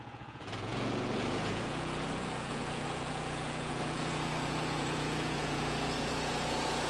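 Band sawmill's gas engine coming up from idle to full speed about half a second in, then running steadily under load as the band blade rips along a dried white oak board to straighten its edge.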